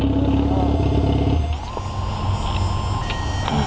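Sportbike engine running steadily without revving. It is loudest for the first second and a half, then settles a little quieter.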